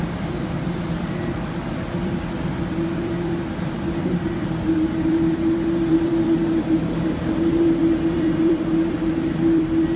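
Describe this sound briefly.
Jet airliner noise.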